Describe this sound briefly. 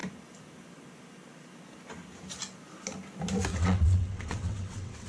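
A few light clicks.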